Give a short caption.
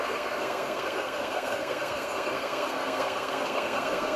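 1966 Lincoln Idealarc 250 welder energised and idling with no arc: a steady mains hum from its transformer with the rush of its cooling fan.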